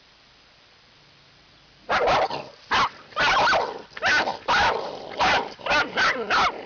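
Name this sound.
dog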